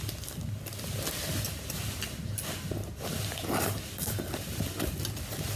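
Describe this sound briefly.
Black plastic wrapping on a small parcel crinkling and tearing as it is cut and pulled open.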